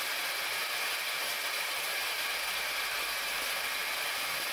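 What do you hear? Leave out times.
Steam hissing from the Londinium LR's steam wand, opened to bleed off boiler pressure toward 0.5 bar.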